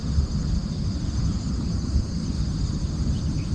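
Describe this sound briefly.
Steady, faint chorus of crickets chirring, with a low rumble underneath.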